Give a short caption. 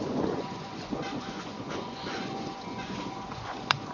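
A train running past out of sight.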